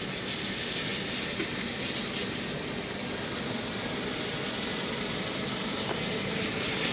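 Medical helicopter's turbine engine and rotor running steadily, a constant whine and whoosh that neither rises nor falls.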